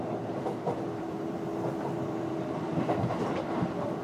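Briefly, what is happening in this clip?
Kintetsu 8600 series resistor-controlled electric train running at speed, heard from inside the car: a steady rumble and hum of the running gear with wheel clicks over the rail joints.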